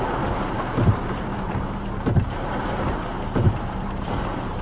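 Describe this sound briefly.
Hurricane-force wind and heavy rain making a steady rushing noise.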